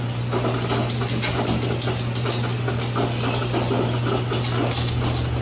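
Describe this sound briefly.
Fingers tapping and scratching on a wet pond-edge rock in a dense irregular patter, over a strong steady low hum.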